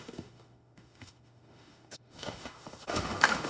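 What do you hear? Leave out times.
Fabric tote bag rustling as it is tipped out.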